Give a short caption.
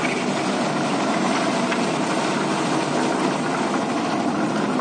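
Engine-driven concrete mixer running steadily, its drum turning as aggregate is loaded.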